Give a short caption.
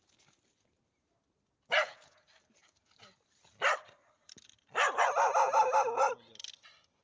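Spaniel barking.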